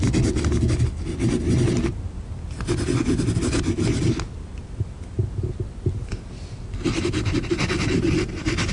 Sound effects > Objects / House appliances
Sounds of writing several words with a pencil on an old notebook with thin paper sheets, with some paper sounds. Recorded with Zoom H2.